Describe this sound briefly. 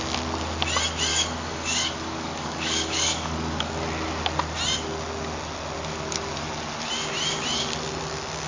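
Hummingbird clearwing moth's wings giving a low, steady hum as it hovers and feeds, swelling and fading as it moves among the flowers.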